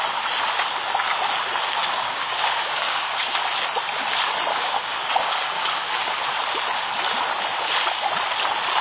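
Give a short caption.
Water churning and bubbling in a jetted walk-in bathtub with its jets running: a steady rushing.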